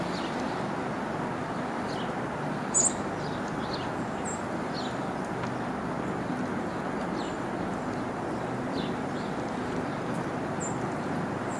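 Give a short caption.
Outdoor winter park ambience: a steady hum of background noise with scattered short, high bird chirps throughout, and a few sharper chirps or clicks standing out briefly.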